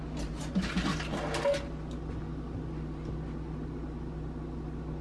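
Metal baking sheet being moved over gas-stove grates: a quick series of knocks and clatters ending in one ringing metallic clink about two seconds in. A steady low hum runs underneath.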